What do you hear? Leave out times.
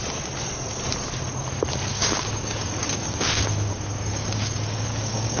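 A steady, high-pitched insect trill held on one note, over footsteps through forest undergrowth with a few sharp snaps.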